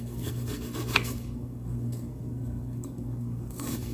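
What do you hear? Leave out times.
Kitchen knife sawing back and forth through a peeled onion on a wooden cutting board.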